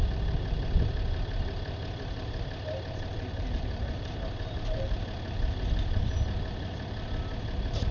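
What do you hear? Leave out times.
An engine idling steadily over a low, uneven rumble.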